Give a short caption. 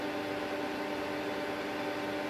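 Manual lathe running at steady spindle speed, its geared headstock giving a steady whine of several pitched tones over a hum while the tool takes the final light facing cut on a bush.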